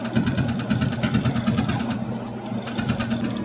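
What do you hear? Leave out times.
Tormach PCNC 770 mill table jogging under its stepper-motor drives: a steady motor hum with rapid, even ticking.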